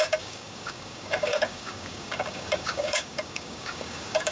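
Timeswitch's solenoid-operated switch mechanism clicking as it is worked by hand: about six irregular clicks, each with a brief ring.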